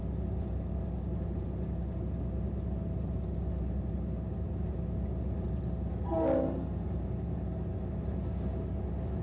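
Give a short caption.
V/Line N class diesel-electric locomotive heard from its cab.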